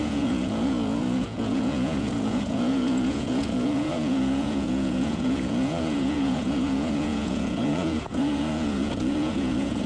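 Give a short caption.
Off-road motorcycle engine pulling up a rocky climb, its note rising and falling constantly as the throttle is worked, with a couple of sharp knocks along the way.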